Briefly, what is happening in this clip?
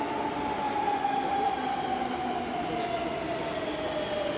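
Madrid Metro 9000-series electric train pulling into a station: its traction motors whine.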